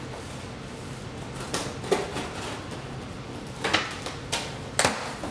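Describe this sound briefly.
Small cardboard box being handled and opened, with rustling and several sharp taps and knocks of cardboard.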